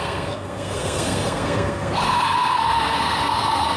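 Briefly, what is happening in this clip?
Deep ujjayi breathing, heard close up.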